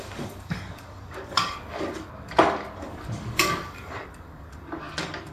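Light clinks of plates and cutlery being set on a table, roughly one a second, a few ringing briefly.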